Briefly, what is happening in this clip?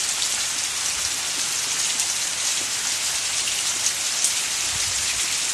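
Steady heavy rain pattering on a grass lawn and a tiled veranda roof.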